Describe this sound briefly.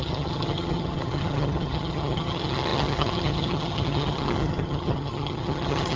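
Wind rushing over the microphone of a camera riding on a mountain bike at downhill speed, mixed with the tyres rumbling over a gravel dirt road. The noise is steady and loud, with a few small ticks of gravel or rattling bike parts.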